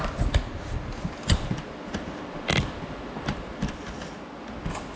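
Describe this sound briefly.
Handling noise from the GoPro mounted on an FPV quadcopter: irregular clicks and knocks as the drone is held, moved about and set down on a table.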